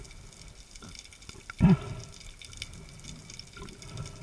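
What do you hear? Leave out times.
Underwater water noise on a spearfisher's camera.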